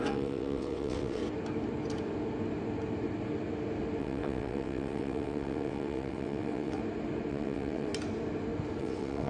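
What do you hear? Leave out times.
Sharp metal clicks and taps as a cap screw is handled against a steel tool clamp.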